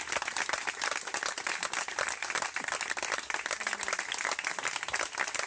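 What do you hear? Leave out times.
A crowd applauding with dense, steady clapping.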